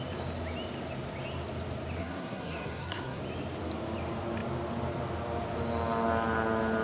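Distant CSX freight locomotive sounding its air horn: a long steady blast that begins about halfway through, grows louder and stops near the end, over a low rumble from the approaching train. Birds chirp in the first half.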